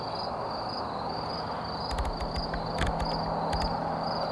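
Crickets chirping in a steady, even rhythm, about two high chirps a second, over a faint low hum. A few soft knocks and thuds come in the middle.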